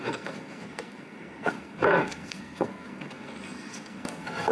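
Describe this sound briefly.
Wooden keepsake box being handled: the lid lifted off and a photo album slid out, with several wooden knocks and rubbing scrapes.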